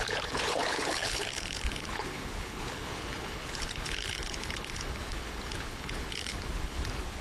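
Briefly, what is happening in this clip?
Fishing rod and reel handling noises while a common carp is played on the line.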